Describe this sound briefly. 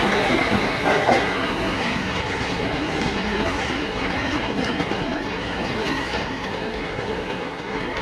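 Passenger coaches of a departing train rolling past close by on their wheels. The sound is loud and steady.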